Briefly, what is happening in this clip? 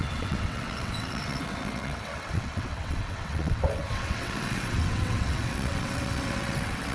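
Diesel engine of a SANY SY215C amphibious excavator running steadily as its boom works, a mechanical drone with irregular low rumbling.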